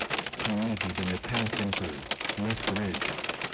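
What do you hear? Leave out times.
Heavy rain and hail drumming hard on a car's roof and windshield, heard from inside the cabin as a dense, unbroken patter of impacts. A man's voice from the car radio talks underneath.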